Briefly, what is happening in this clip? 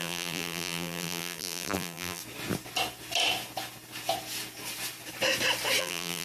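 Cats jostling at plates of dry cat food: scattered knocks and clicks from plates and paws on the floor.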